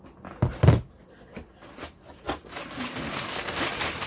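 A cardboard shipping box being opened and handled: a loud thump against the box about a second in, then the rustle and crinkle of crumpled packing paper being pulled out of it.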